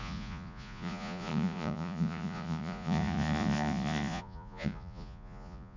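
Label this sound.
running water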